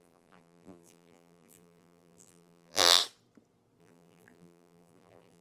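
One short, loud slurp about three seconds in: brewed coffee sucked hard off a cupping spoon, the hissing slurp used in coffee cupping to spray the coffee across the palate.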